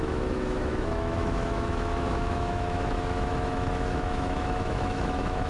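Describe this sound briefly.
Aprilia Tuono V4 1100's V4 engine pulling at highway speed under heavy wind rush on the microphone.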